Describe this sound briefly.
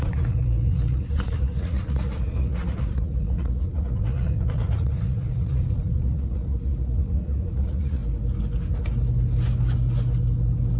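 A steady low mechanical hum, with soft scattered rustling and scratching as a kitten bats and claws a plush mouse toy inside a fabric play tunnel.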